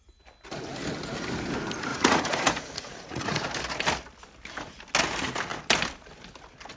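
Scale RC rock crawler with a hard plastic Jeep body tumbling down a slope of loose rock: a stretch of crunching and scraping on stones, with several loud knocks as the body hits the rocks.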